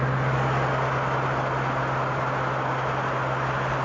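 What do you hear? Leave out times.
Car driving on a paved road, heard from inside the cabin: a steady engine hum under tyre and road noise.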